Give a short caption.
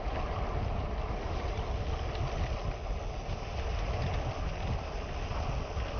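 Steady wind rush on the microphone of a cyclist riding at speed, mixed with the rolling noise of a cyclocross bike's tyres on a path.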